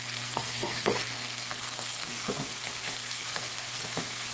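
Diced pork neck sizzling as it fries in chili oil in a wok, stirred with a wooden spatula that knocks and scrapes against the pan every so often.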